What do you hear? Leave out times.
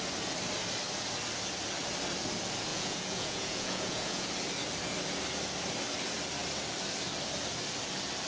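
Spray lance on a hose hissing steadily as it sprays hoof disinfectant over the stall floor and the cows' feet, with a steady low hum underneath.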